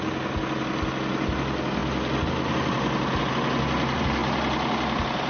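Truck engine idling: a steady low hum with a noisy hiss over it.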